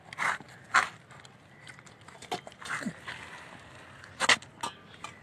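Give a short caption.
Beagle puppy eating from a steel food bowl: scattered crunching and clicking.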